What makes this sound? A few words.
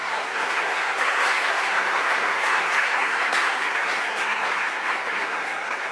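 applause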